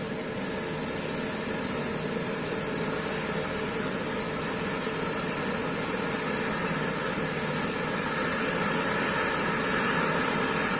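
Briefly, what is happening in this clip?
Eurocopter EC135 air ambulance helicopter's twin turbine engines spooling up on the ground during start-up, a rising whine growing steadily louder as the rotor gathers speed.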